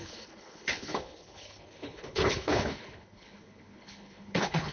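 Plastic food containers being handled: a handful of separate sharp knocks and clatters, the loudest about two and a half seconds in, with a quieter stretch before a last pair of knocks near the end.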